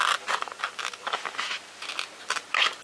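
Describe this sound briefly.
Household scissors cutting a thin clear plastic canopy along a marked line: a run of short, sharp snips at irregular spacing, with the stiff plastic scratching and crackling as it is cut.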